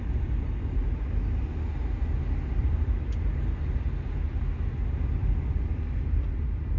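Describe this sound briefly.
Steady low rumble of a car driving at highway speed, heard inside the cabin: tyre and engine noise.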